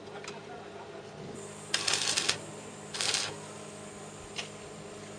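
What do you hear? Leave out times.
Scattered clinks and knocks of steel tubing and parts being handled, with two short bursts of noise.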